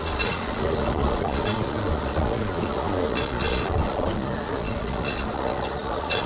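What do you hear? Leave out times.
Narrow-gauge railway coach running along the track.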